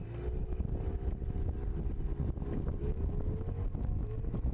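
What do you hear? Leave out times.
8 hp outboard motor pushing a small Gheenoe canoe across the water, with a heavy rush of wind and water.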